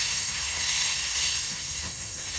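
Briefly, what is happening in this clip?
Freight train boxcars rolling past, their steel wheels squealing in several high, steady tones that swell and fade over a low rumble of wheels on rail. The squeal dips briefly a few times.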